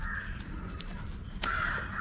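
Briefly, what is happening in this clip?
Crows cawing in a run of harsh calls.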